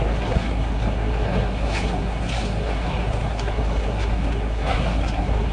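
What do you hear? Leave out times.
A vehicle engine idling: a steady low rumble with a faint hum, and a few faint ticks.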